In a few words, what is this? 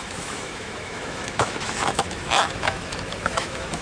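camera handling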